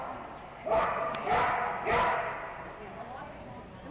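A dog barking loudly, three sharp barks about half a second apart, each echoing in a large hall.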